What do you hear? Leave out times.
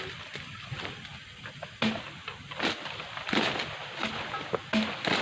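Long-handled oil palm harvesting chisel (dodos) chopping into the frond and bunch stalks of a low palm.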